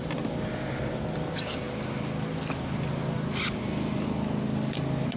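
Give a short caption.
A boat motor running steadily, with a few sharp clicks over it.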